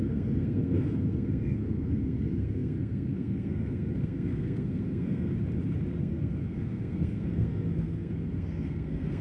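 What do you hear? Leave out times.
Cabin noise inside a Ryanair Boeing 737 rolling along the runway after landing.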